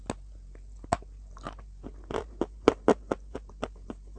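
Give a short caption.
Close-miked crunching and chewing of chalk pieces coated in clay paste: a dense run of sharp, crackling bites and crunches.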